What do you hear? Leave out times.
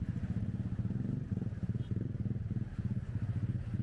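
Helicopter in flight, heard from on board.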